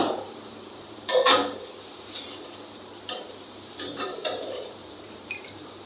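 Slotted steel spoon scraping and clinking against a karahi as fried spinach pakoras are lifted out of the oil: about half a dozen short scrapes and knocks, the loudest at the start and about a second in.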